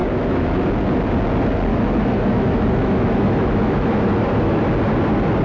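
Atlas V rocket in powered climb, its RD-180 main engine and four solid rocket boosters firing: a steady, unbroken exhaust noise heard from the ground, strongest in the low and middle range.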